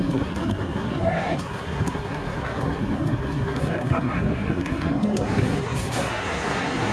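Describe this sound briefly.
Fire tender's engine running steadily, driving its pump to feed water to the hoses.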